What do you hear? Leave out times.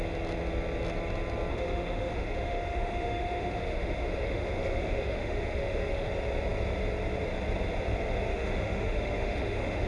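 Mazda Miata race car's four-cylinder engine heard from inside the cabin at racing speed on a soaking wet track, over a steady wash of tyre spray and road noise.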